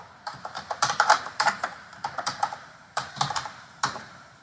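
Typing on a computer keyboard: a run of quick, irregular keystrokes that stops near the end.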